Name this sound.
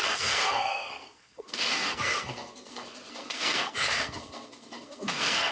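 breathing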